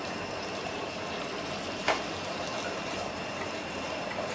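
Carrot chunks sizzling gently in butter over low heat in a stainless steel saucepan, with the wooden spatula knocking once against the pot about two seconds in. A faint steady high hum sits in the background.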